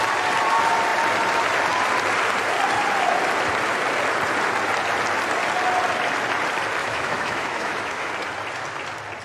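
A large theatre audience applauding and cheering, with a few voices calling out above the clapping. The applause dies down near the end.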